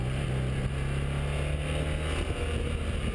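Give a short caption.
BMW R1200R boxer-twin motorcycle engine heard from the rider's seat while descending a winding mountain road, its note repeatedly rising and falling as the throttle opens and closes through the bends, with a steady rush of wind noise.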